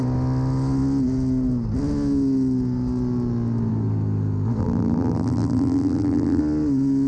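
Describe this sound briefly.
Single-cylinder four-stroke engine of a 140 cc pit bike, heard from on board at racing speed: the engine note climbs hard under acceleration, drops sharply at each gear change and sinks as the bike slows for corners, over and over.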